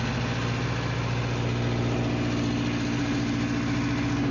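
Turbocharged 1776 cc air-cooled VW flat-four in a 1966 Beetle, idling steadily.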